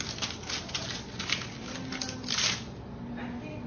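An adhesive plastic stencil being peeled off a painted surfboard cutout: a run of crinkling, crackling plastic, loudest about two and a half seconds in, then dying away.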